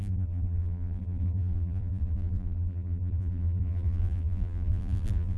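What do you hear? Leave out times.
Steady low road rumble and engine drone inside a vehicle driving on a dirt and gravel road, with a few faint ticks scattered through it.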